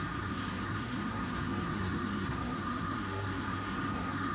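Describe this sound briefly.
STM1325CH CNC router running with a steady mechanical hum and fixed tones.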